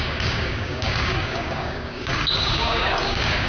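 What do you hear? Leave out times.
Several basketballs being dribbled at once on a hardwood gym floor, the bounces overlapping in an irregular patter that echoes around the hall, with voices chattering in the background.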